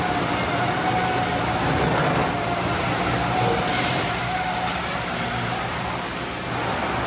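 CapSnap 5-gallon water bottling line running: a steady machine hum with a faint steady whine as the chain conveyor carries the big plastic bottles into the washer. One louder knock about two seconds in, and a short hiss soon after.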